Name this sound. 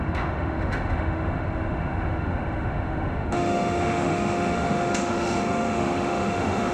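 shake table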